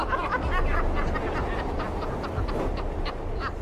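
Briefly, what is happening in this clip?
Two men laughing loudly together, one in an exaggerated, jeering cackle.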